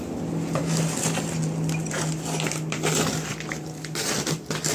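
Plastic scoop digging and stirring through potting soil in a plastic basin: gritty scraping and crunching with small knocks. A steady low hum runs underneath.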